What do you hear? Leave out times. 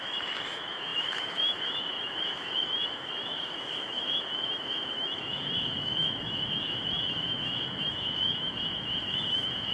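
A dense chorus of frogs calling steadily, a continuous high-pitched tone with a lower mix of calls beneath it.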